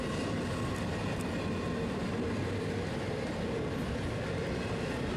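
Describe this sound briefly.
Double-stack intermodal freight train cars rolling past.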